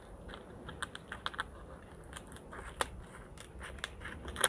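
Scissors snipping and crackling through a thin clear plastic box around a palm offshoot's roots, with metal scraping in the soil: faint, irregular small clicks, a sharper snap about three seconds in.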